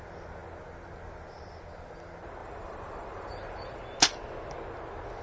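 A compound bow is shot once about four seconds in: a single sharp snap as the string is released and the arrow leaves. Behind it runs a steady low outdoor hum.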